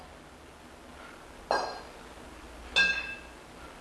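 A pair of kettlebells knocking together as they are swung and cleaned: a faint knock at first, then two loud metallic clinks about 1.5 and 3 seconds in, the second ringing briefly as the bells meet in the rack position.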